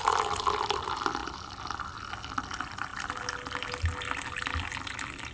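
Water running and trickling as it fills a container, loudest in the first second or so and then a steady, softer trickle.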